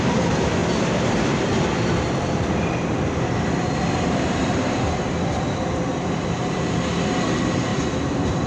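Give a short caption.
KTX high-speed train rolling slowly past the platform.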